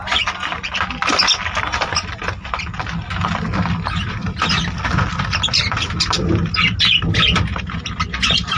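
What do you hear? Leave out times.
Budgerigars chirping and squawking in quick, short calls.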